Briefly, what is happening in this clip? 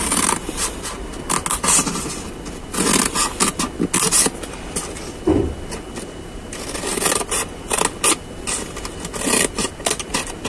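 Scissors snipping through white cardstock in an irregular series of short cuts, trimming box flaps along the fold lines.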